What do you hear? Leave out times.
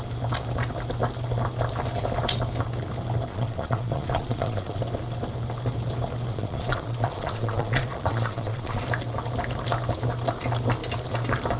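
Spicy mala tang broth at a rolling boil in a stainless steel pot, bubbling and popping steadily, over a steady low hum.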